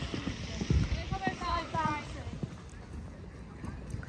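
Soft, irregular hoofbeats of a horse cantering on a sand arena surface, with a faint distant voice briefly about one and a half seconds in.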